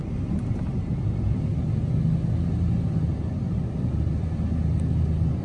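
Ram pickup truck reversing at low speed, heard from inside the cab: a steady low engine rumble that grows stronger and more even from about two seconds in, easing off near the end.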